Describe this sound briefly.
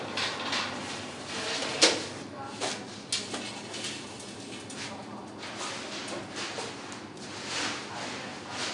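Knocks and clatter of a dough plate being handled and loaded into a bakery dough divider-rounder.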